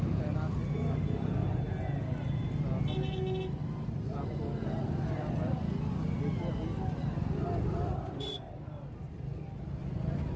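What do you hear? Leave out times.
Dense crowd of protesters, many voices talking and calling out at once in a continuous babble.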